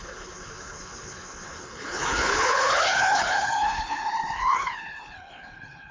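DJI FPV drone's motors and propellers whining. A steady hum for the first two seconds, then about two seconds in the pitch and loudness climb sharply as the throttle comes up for takeoff. The whine holds with small wavers and rises briefly once more near the end.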